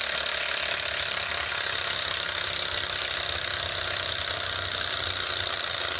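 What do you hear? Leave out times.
Enjomor Ross-yoke Stirling engine, fired by a lighter-gas burner, running steadily: a continuous mechanical running noise from its pistons and yoke linkage, over the even hiss of the gas flame.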